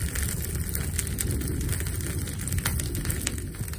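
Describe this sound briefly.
Burning pine log crackling, with many small sharp pops from the resinous wood.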